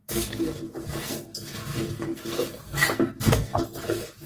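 Hands squishing and turning seasoned chicken pieces and chopped vegetables in a stainless-steel bowl: irregular wet rubbing strokes with small knocks against the bowl.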